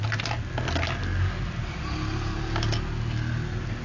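Steady low background hum with a few faint light clicks and taps.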